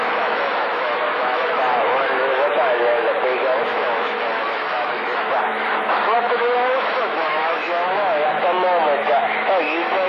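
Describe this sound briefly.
CB radio receiving long-distance skip on channel 28: overlapping, unintelligible voices coming through fading and noise, with faint steady whistles under them.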